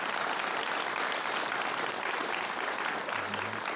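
Audience applauding: a steady, even patter of many hands clapping that eases off near the end.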